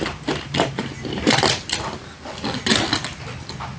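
Small die-cast toy car clicking and tapping against a hard plastic compartmented storage case as it is set down and pushed about: a few sharp clicks, the loudest right at the start.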